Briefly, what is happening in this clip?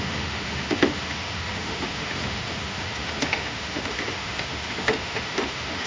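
Steady rain falling.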